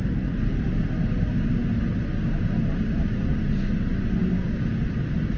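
Steady low rumble of a local electric train running, heard from inside the passenger car: wheels on the rails and the carriage's running noise at an even level.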